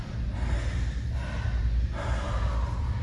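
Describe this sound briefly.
A man breathing hard from exertion while lifting dumbbells.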